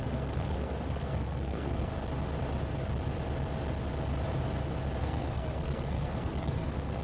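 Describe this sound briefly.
Helicopter in flight heard from inside the cabin: steady, loud rotor and engine noise with a constant whine over it.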